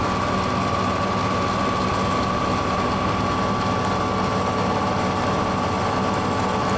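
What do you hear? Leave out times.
CNC-retrofitted Bridgeport milling machine cutting a metal plate with an end mill: a steady machine whine with several held tones over the noise of the cut.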